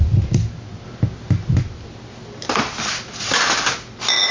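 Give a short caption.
Handling noises on a kitchen counter: a few sharp knocks and low bumps.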